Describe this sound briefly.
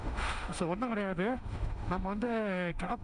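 Motorcycle being ridden, its engine a steady low rumble under wind rushing over the microphone.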